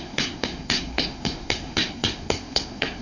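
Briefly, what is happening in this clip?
Nail polish bottle being shaken.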